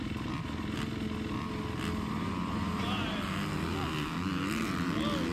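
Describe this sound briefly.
Motocross dirt bike engines at a race start: the rider's Husqvarna is held on the line.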